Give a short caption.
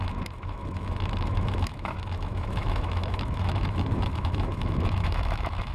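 Steady rushing ride noise from a cross bike on a road.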